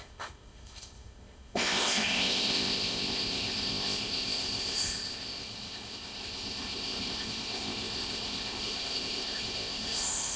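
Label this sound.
table saw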